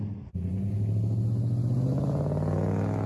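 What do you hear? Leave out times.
2002 2500HD pickup's 6.0-litre V8 accelerating hard as the truck comes up and passes.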